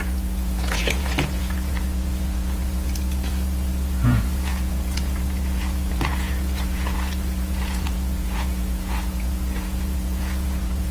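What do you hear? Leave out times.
Spoon clinking in a bowl of cereal and faint crunching as it is eaten, small scattered ticks over a steady low hum.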